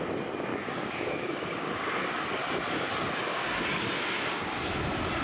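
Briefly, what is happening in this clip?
Boeing 787-9 Dreamliner jet engines on final approach as the airliner passes low overhead.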